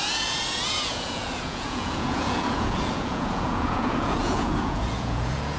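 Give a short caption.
Small FPV cinewhoop drone's motors and propellers whining.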